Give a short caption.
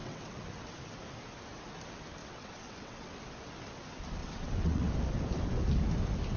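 Heavy rain falling steadily.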